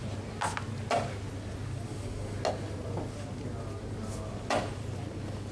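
Four sharp clicks from rapid chess play: wooden chess pieces set down on the board and the chess clock's button pressed. The loudest comes near the end as a hand strikes the clock.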